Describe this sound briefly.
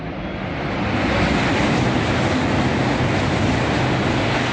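Shinkansen bullet train passing through the station at speed without stopping.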